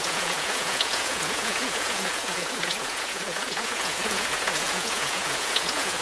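Steady rain recording: an even hiss dotted with small drop ticks, with a faint, muffled voice murmuring beneath it.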